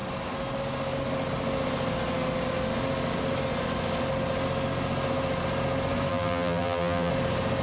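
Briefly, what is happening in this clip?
County 1174 four-wheel-drive tractor's diesel engine running steadily under ploughing load, pulling a four-furrow reversible plough, heard close up from on board the tractor.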